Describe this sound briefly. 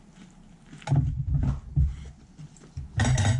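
Cutlery clinking and scraping on plates during a meal, in several short bursts with near-quiet gaps between them.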